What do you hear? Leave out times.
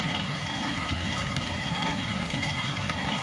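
Traditional watermill's millstone turning and grinding grain into flour: a steady low rumble with faint scattered ticking.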